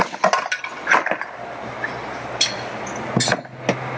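Irregular sharp cracks and knocks of asbestos siding shingles being broken off and shattering as they land, about half a dozen in all. A steady low hum comes in about halfway.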